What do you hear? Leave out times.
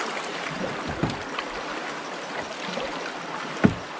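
Open canoe moving fast down a river: steady rushing and lapping of water along the hull.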